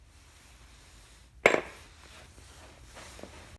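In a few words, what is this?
threaded rod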